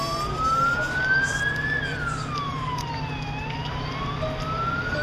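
Emergency vehicle siren in a slow wail, gliding up over about two seconds, down over about a second and a half, then up again, over a steady low rumble. It cuts off suddenly at the end.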